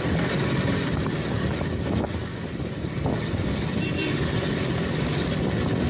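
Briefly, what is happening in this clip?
Road traffic heard from a moving vehicle: a steady engine drone with wind and road noise.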